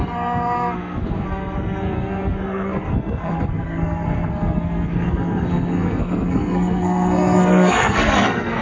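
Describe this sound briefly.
Toyota Corona's 2JZ-GE straight-six on individual throttle bodies, driven hard on a race circuit.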